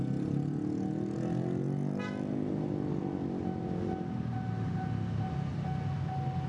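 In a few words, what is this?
diesel train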